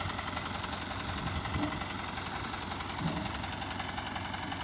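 Diesel engine of a mobile crane running steadily under load as it lifts a slung bundle of ductile iron pipes.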